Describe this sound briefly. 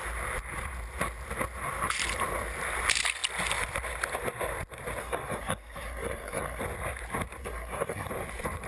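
Water rushing and wind buffeting a camera riding at the water's surface, a steady loud rumble with splashing.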